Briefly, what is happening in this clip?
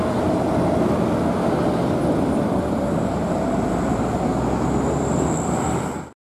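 Medium tourist bus's diesel engine running as it passes and pulls away, mixed with steady road traffic noise.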